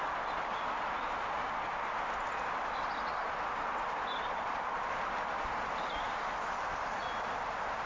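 Small birds chirping over a steady outdoor hiss, with the faint running of a 7¼-inch gauge miniature steam locomotive hauling a passenger carriage.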